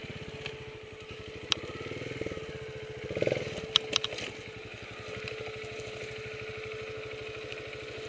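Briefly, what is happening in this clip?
Trials motorcycle engine running at low revs.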